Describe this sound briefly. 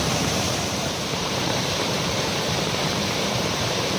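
Muddy, storm-swollen runoff rushing over rocks and churning in a stone channel.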